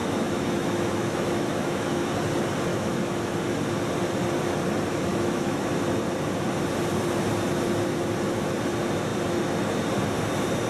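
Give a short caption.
ÖBB Class 1116 Taurus electric locomotive and its double-deck train standing at the platform with the electrics and cooling fans running: a steady whine over a hum.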